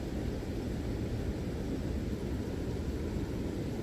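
Steady rushing of water pouring over a waterfall, an even noise weighted toward the low end that does not let up.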